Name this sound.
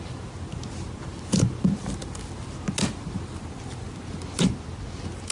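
slime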